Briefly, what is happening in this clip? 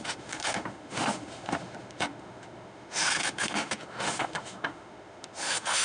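Paper rustling as it is handled, and a small folding knife's blade cutting into the sheet in several brief scratchy strokes. The edge bites and catches in the paper more than it slices: it has a little toothiness to it.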